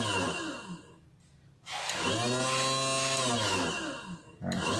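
Electric bobbin winder's small motor whining and winding down to a stop about a second in. It starts up again with a rising whine about two seconds in, runs steadily, then winds down and restarts near the end, stopping and starting as its press-lever auto-stop is worked.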